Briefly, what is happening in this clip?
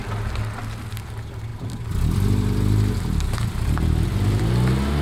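Toyota Starlet KP62's four-cylinder engine running as the small car drives by, its pitch gliding up and down with the revs.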